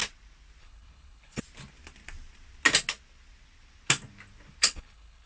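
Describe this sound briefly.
A Philips D8254 radio cassette player's control buttons click, several sharp presses, some in quick pairs.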